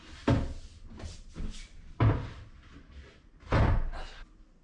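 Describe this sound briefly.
Bed frame being dismantled by hand.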